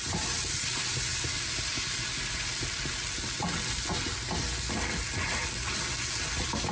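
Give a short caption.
Metal spoon scraping and clicking against a small steel frying pan as it presses down frozen tapioca dough, over a steady sizzling hiss from the hot pan.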